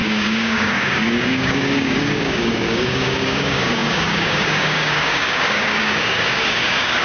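Street traffic: a car driving past, its engine note rising and falling in the first few seconds over steady road noise.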